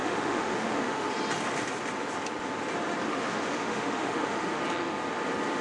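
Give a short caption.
Steady industrial machinery noise from the hydraulic forging hammer and forging manipulator running, with several steady whining tones over a dense rumble.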